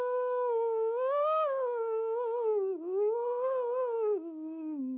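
Wolf howling: one long held note that rises slightly, wavers, then drops to a lower, quieter pitch about four seconds in.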